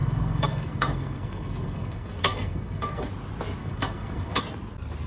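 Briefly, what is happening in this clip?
Metal spatula scraping and clinking against a wok as fried rice is stir-fried, with the rice sizzling. There are about seven sharp, irregular clinks over a steady sizzle.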